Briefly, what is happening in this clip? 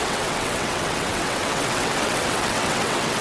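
Ocean surf washing in among pier pilings: a steady, loud rush of breaking waves and foaming water.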